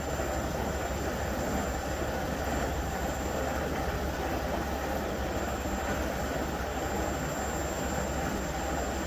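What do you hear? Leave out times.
Fuel tanker truck's diesel engine and fuel-offloading pump running steadily, pumping fuel out through the hoses.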